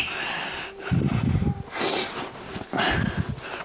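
A person's breathing: three short, noisy breaths, about a second apart, with a click just after the start.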